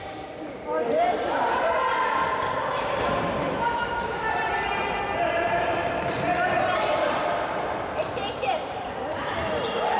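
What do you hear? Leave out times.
A handball bouncing on a sports-hall floor amid continual shouting and calling voices, all echoing in a large gym.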